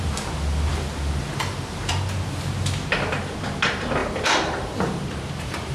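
Scattered clicks and knocks from a tarp-covered door in a carport wall being handled and unfastened at its bottom and top. The sharpest knock comes about four seconds in.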